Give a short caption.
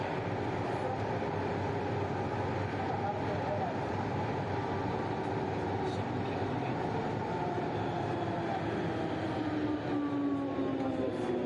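Siemens VAL 208 NG rubber-tyred automated metro running through a tunnel, with loud steady rolling noise.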